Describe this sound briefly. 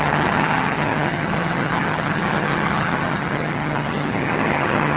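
Road traffic.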